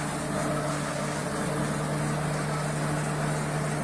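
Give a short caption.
Boslead silage harvester running steadily: a constant engine note with a dense mechanical noise over it, at an even level throughout.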